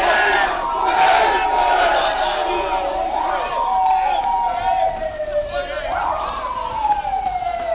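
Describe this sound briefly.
Police vehicle siren wailing.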